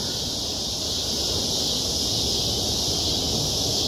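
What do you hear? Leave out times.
Steady, high-pitched chorus of insects.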